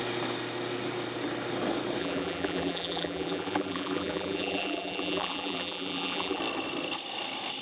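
Drill press running, its twist bit boring a hole lengthwise down the centre of a wooden dowel held in a vise, a steady rasping cutting noise. About halfway through, a high-pitched squeal joins in.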